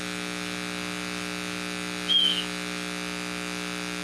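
Steady low electrical hum, with one short high-pitched chirp a little past halfway through.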